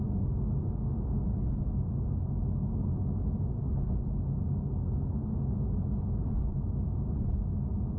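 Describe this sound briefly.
Porsche 911 Carrera S flat-six with the factory Porsche Sport Exhaust cruising at a steady speed: an even engine and exhaust drone mixed with road noise, with no revving. The sound is somewhat muffled.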